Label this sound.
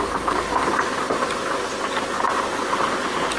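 dry leaves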